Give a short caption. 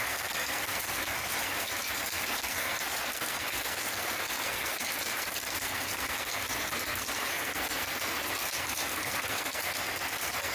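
Heavy rain falling steadily, with many separate drop hits close by.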